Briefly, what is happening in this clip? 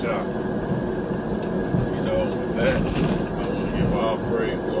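Steady engine and road noise heard from inside a vehicle cabin cruising on a highway, with a constant low hum. Indistinct voices murmur over it at times.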